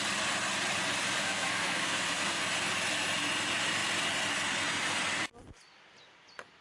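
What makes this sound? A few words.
lawn mower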